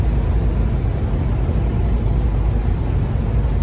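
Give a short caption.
Churning sea water rushing steadily, a constant deep rumble under a softer hiss with no separate wave breaks.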